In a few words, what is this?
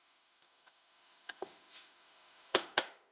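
hammer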